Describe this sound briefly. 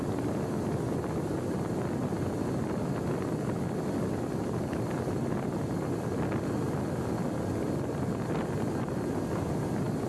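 Steady airflow rush over the onboard camera's microphone of a Mini Talon FPV plane in flight, mixed with the even drone of its electric pusher motor and propeller, with no change in pitch or level.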